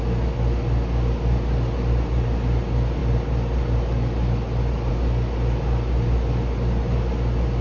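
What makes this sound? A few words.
motor hum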